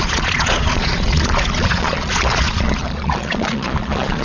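Feet wading through shallow seawater: irregular sloshing and splashing steps over a steady low rumble.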